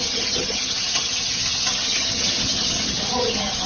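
Steady hiss of butter sizzling in a hot frying pan, with a faint short whine from a dog near the end.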